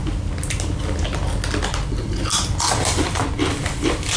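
Foil Doritos chip bag crinkling as it is handled, with a couple of sharper crackles about two and a half seconds in.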